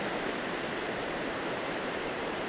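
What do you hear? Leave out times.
Small waves washing onto a sandy beach: a steady, even rush of surf with no distinct breaks standing out.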